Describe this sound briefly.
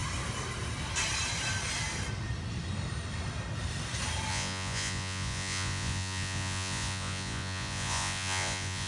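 Double-stack intermodal well cars of a CSX freight train rolling slowly past: a steady low rumble of wheels on rail, with brief thin wheel squeals now and then as the cars round the curve.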